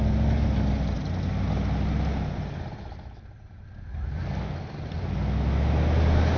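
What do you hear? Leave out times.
Engine of a Jeep Grand Cherokee on rubber snow tracks running as it drives and manoeuvres over snow, its pitch rising and falling with the throttle.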